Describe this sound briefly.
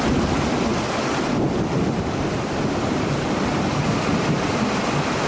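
Heavy thunderstorm rain pouring steadily.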